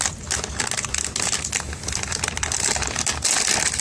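Plastic snack bag crinkling and rustling as it is handled, in short irregular crackles, with one louder rustle about three and a half seconds in.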